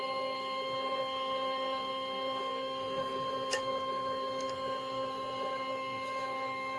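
PetBot PET-bottle filament maker running: its spool motor pulling the filament through the hot end gives a steady electric whine made of several held tones, with one sharp tick about three and a half seconds in.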